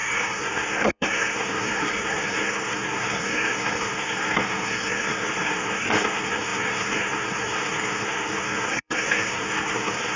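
Steady rushing noise of machinery running at the sewer inspection site, with a few sharp clicks about half a second in, about four seconds in and about five and a half seconds in.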